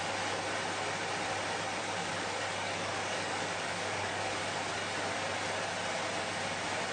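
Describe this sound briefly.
Henry canister vacuum cleaner running steadily: an even rush of air over a constant low motor hum, with no change in speed.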